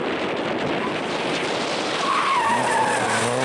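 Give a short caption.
Ford Escort Mk2 rally cars driven flat out one after another: engines revving hard and dropping back between gears and into corners, with tyres scrabbling over loose gravel.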